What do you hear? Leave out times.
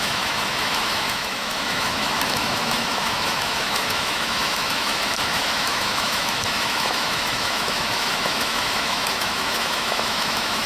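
HO scale model freight train rolling past on its track: a steady hissing whir of the wheels and motors on the rails, with occasional light clicks.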